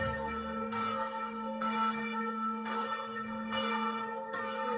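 A church bell tolling, struck about once a second, each stroke's tone ringing on into the next.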